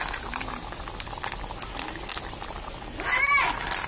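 A cat meows once about three seconds in, a single rising-then-falling call. A few short, sharp clinks come around it, the loudest just after the meow.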